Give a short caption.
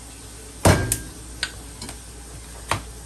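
A cleaver chopping through lobster shell onto a plastic cutting board.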